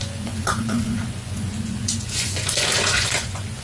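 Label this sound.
piping bag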